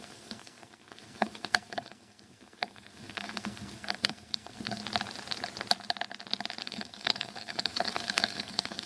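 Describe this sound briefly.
Underground noise recorded down a 22 m borehole: dense crackling and pattering with many sharp ticks over a faint steady hum, which the uploader claims is North Korean tunnel-digging work.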